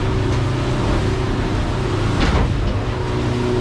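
Motorboat engine running steadily under way in choppy water, heard from inside the cabin, with the rush of water and spray over the hull. A short surge of water noise about two and a half seconds in, as a wave or spray hits the boat.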